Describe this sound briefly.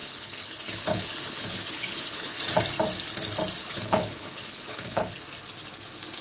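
Sheep's brain frying in oil and spiced tomato sauce in a small steel pan, a steady sizzle, with a utensil stirring and breaking it up in a handful of soft, separate strokes.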